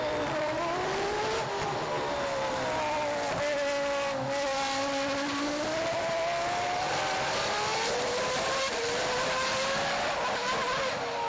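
Formula 1 car's engine, a Red Bull RB1 with a V10, running loud, its pitch falling and rising several times as it lifts off and accelerates again.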